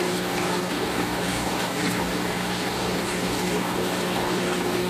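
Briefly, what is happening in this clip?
Water trickling and splashing steadily as it circulates through a reef aquarium, with a steady low hum underneath.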